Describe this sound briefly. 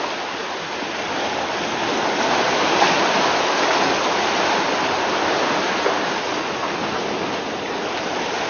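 Waves washing on the shore.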